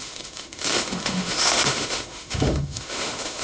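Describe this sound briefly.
Clear plastic yarn packaging crinkling as it is cut open with scissors and handled.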